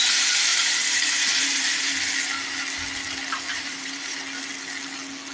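Onions frying in oil in a nonstick pan, the sizzle dying away gradually, over the steady hum of an induction cooktop.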